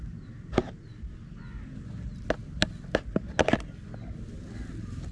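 Irregular sharp knocks and taps, about seven in all, one about a second in and a quick cluster near the middle, over a steady low rumble.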